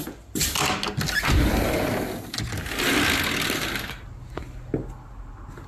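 Sliding glass patio door unlatched and rolled open along its track: a sharp click about half a second in, then a rolling rumble and scrape for about three seconds.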